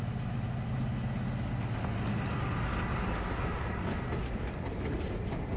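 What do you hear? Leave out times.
Lxd2 narrow-gauge diesel-hydraulic locomotive approaching and passing with its coaches, its engine growing louder as it nears.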